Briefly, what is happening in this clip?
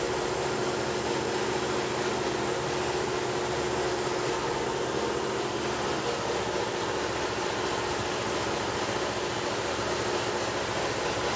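Tormach PCNC 1100 CNC mill milling an aluminum block, a steady spindle and cutting whine over a constant machine hum.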